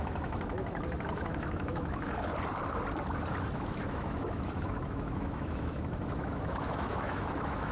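Steady rushing noise of wind and sea water on an action-camera microphone, with a low rumble underneath.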